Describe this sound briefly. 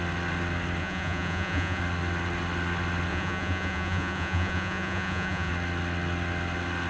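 Airboat's engine and propeller running steadily under way, a loud even drone that holds the same pitch and level throughout.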